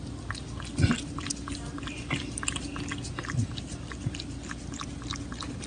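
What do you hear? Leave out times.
A cat lapping melted ice cream from a bowl: faint, rapid, irregular tongue clicks over a steady low hum.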